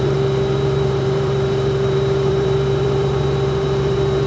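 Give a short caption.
A steady hum with a faint hiss that does not change. There are no other sounds.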